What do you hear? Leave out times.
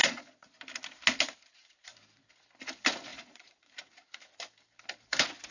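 Bamboo being split and trimmed with machetes: irregular sharp knocks, cracks and wooden clatter, coming in clusters with short pauses.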